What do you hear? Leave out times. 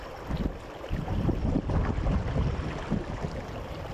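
Wind buffeting the camera microphone in uneven gusts, a loud low rumble that swells and drops.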